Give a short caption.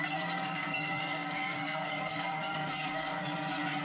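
Many cowbells worn by a walking cattle herd clanging together in a continuous, loud, dense jangle.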